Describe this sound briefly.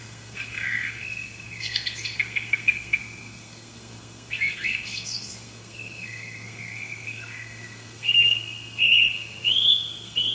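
Several songbirds singing in woodland, in short repeated chirping phrases that overlap.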